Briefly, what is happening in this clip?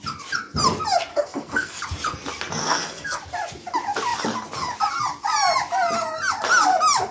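A litter of 26-day-old puppies whining and yelping.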